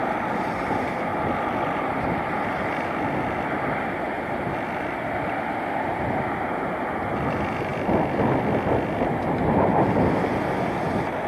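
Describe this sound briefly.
Wind buffeting the camera microphone: a steady low rushing noise that swells and eases in gusts.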